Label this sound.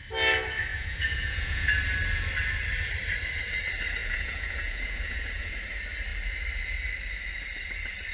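passenger train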